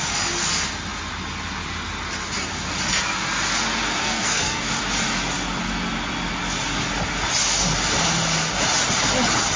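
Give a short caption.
An inflatable costume's blower fan runs steadily.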